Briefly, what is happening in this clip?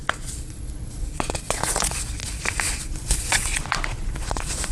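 Chunks of gym chalk being crushed and crumbled by hand in a bowl of chalk powder: irregular sharp crunches and crackles with soft powdery squeezing between them.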